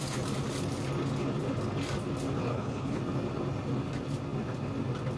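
A steady low hum runs throughout, with faint light clicks here and there as chopsticks turn pieces of pork in a foil-lined frying pan.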